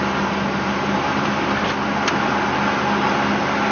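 Cabin noise of a 1977 Corvette C3 cruising on the highway: a steady drone from its 5.7-litre 350 small-block V8 under road and wind noise. The engine tone eases off from about a second in and comes back near the end.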